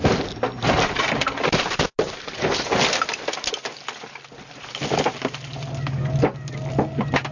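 Toyota Camry sedan rolling over, heard from inside the cabin: a dense run of crunching impacts with sheet metal and glass breaking, easing off about two and a half seconds in. Scattered knocks follow over a steady low hum.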